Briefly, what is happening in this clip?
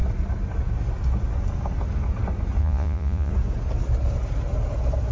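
Truck driving slowly on a gravel road, heard from inside the cab: a steady low rumble of engine and tyres with faint crunching ticks from the gravel.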